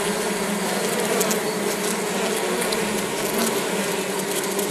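Honeybees buzzing steadily inside a top-bar hive, close to the camera: an even, unbroken hum of many wings.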